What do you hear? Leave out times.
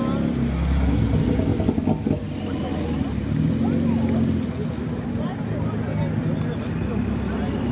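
Modified cars driving off one after another on wet tarmac, engines running with a steady drone and tyres hissing on the wet road, over spectators' chatter and calls.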